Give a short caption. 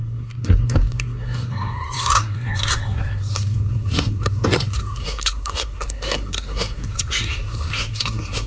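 Close-miked chewing and crunching while eating fish curry and rice by hand, with many short clicks from the mouth.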